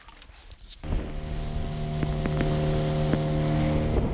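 Outboard motor on a small aluminium boat running steadily at speed. The motor comes in abruptly about a second in, after a quieter start, and near the end wind on the microphone and rushing water take over from the engine tone.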